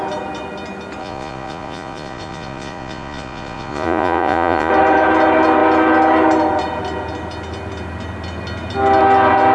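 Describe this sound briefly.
CSX diesel freight locomotive's air horn sounding a chord in the grade-crossing pattern: long, long, short, long.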